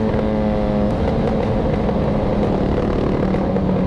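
Superbike engine running under way at steady revs while the rider shifts down through the gears; its pitch changes in steps about a second in and again past three seconds.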